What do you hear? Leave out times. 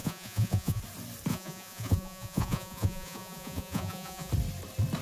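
Chopped vegetables sizzling in oil in a nonstick wok while a wooden spatula stirs and scrapes them, with many light knocks of the spatula against the pan.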